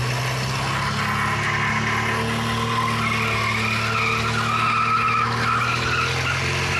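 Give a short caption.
Four-cylinder engine of a stripped-down Lada buggy running steadily as the car drives slowly; the engine has been rebuilt with three oil rings per piston and no compression rings.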